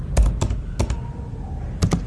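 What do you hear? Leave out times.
Typing on a computer keyboard: a few separate keystrokes.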